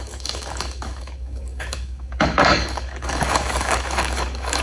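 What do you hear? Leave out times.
Packaging crinkling and rustling as a bag of lily bulbs is opened and handled.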